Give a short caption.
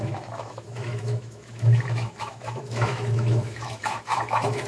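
Kitchen tap running into a stainless-steel sink while a soapy mug is rinsed by hand under the stream, with water splashing.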